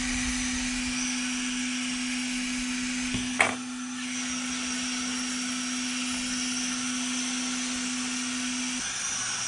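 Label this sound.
heat gun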